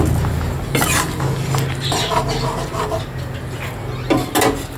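Kitchenware clinking and knocking, with a cluster of sharp clinks near the end, over a steady low hum.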